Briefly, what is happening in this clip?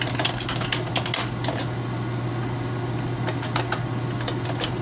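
Keystrokes on a computer keyboard as someone types a sentence: quick irregular runs of clicks broken by short pauses, over a steady low hum.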